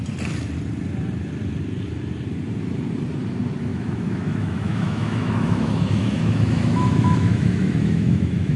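Steady low rumble of outdoor background noise, swelling a little about five and a half seconds in.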